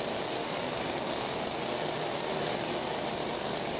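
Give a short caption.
Several ECHO two-stroke chainsaws running together, making a steady, loud high-pitched engine drone.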